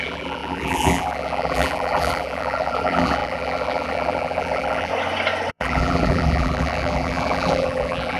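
Diesel engine of a PQRS track-relaying gantry running steadily. A few sharp knocks come in the first couple of seconds, and the sound drops out for a split second about two-thirds of the way through.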